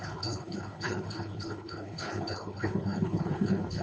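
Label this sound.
ticking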